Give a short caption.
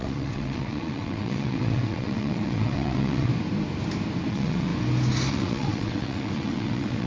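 Cabin noise of a Mercedes-Benz OC500LE single-deck bus under way.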